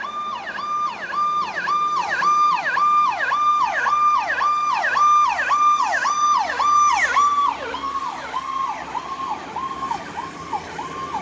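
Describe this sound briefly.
An ambulance siren in a fast, repeating sweeping pattern, running on an emergency response call. It grows steadily louder as the ambulance approaches.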